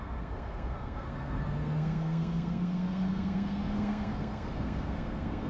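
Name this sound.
siren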